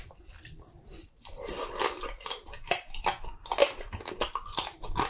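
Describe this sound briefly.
Close-up chewing and biting of soy-sauce-marinated raw crab (ganjang gejang), a dense, irregular run of crisp crunches as the shell and meat are bitten through.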